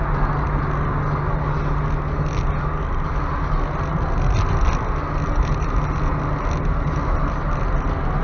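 A car driving, heard from inside the cabin: steady engine and tyre noise with a low hum and a few faint ticks.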